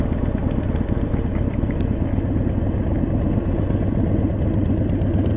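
Harley-Davidson Sportster 1200's air-cooled V-twin engine running steadily.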